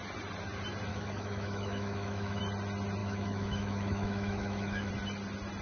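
A steady low hum that does not change: a machine or electrical hum in the room. Nothing from the massage itself stands out above it.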